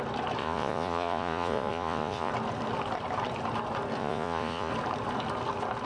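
Fetco commercial coffee brewer in its brew cycle: a steady rush of hot water running through the machine and trickling out of the brew basket, with a faint steady hum underneath.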